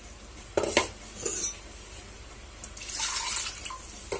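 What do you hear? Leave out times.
Water poured from a steel vessel into an earthenware curry pot, with brief swishes of liquid and about half a dozen sharp clinks of metal against the pot.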